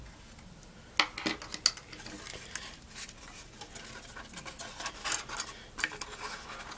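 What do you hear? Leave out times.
Light metallic clinks, taps and scratches of a sheet-metal drive mounting bracket and its cardboard packaging being handled.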